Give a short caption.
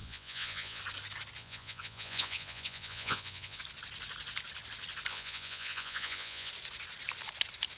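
Garden sprinkler spraying with a hiss and a fast rattling tick, while a dog snaps and grunts at the water jet, with sharp clicks now and then.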